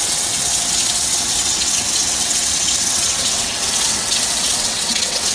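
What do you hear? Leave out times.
Kitchen faucet running steadily into a stainless steel sink while celery stalks are rinsed under the stream.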